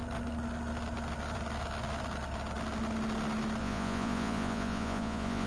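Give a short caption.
Motorcycle engine running at road speed with wind rushing over the microphone.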